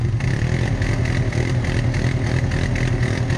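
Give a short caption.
Four-wheeler engine running steadily at low speed on a rough trail, with a constant rattle from the vehicle.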